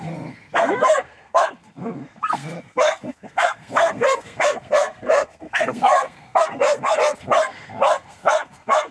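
Hunting dogs barking at a burrow where quarry has gone to ground: a few rising yelps at first, then a steady run of sharp barks about three a second.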